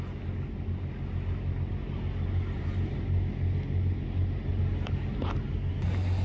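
Boat engine running with a steady low drone under wind and water noise, slowly getting louder; two light clicks a little after four and a half seconds in.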